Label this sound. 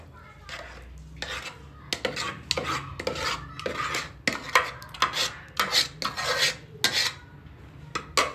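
spoon and bowl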